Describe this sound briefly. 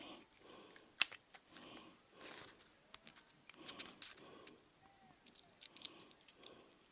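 Straight-bladed craft knife scraping a shallow groove out of a strip of Styrodur foam, in short scratchy strokes. A few sharp clicks come through.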